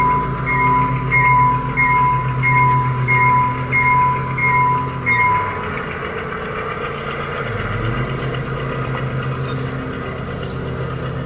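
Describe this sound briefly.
Sound system of a G scale model diesel locomotive.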